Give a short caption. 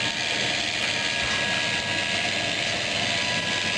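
Home-built generator rig running steadily, a mechanical whirr with a thin whine that climbs slowly in pitch as it spins up.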